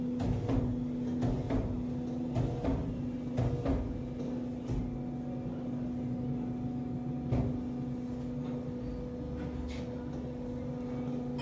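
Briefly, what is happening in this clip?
80-gram hydraulic insert moulding machine running: its hydraulic pump and motor give a steady hum.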